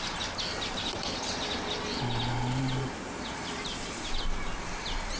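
Small birds chirping in the background, with a light click about half a second in and another at the end, likely a metal spoon touching a ceramic bowl. A short low hum sounds for about a second, starting about two seconds in.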